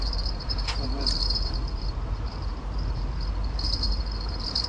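Insects chirping in a steady high-pitched chorus, over a low rumble.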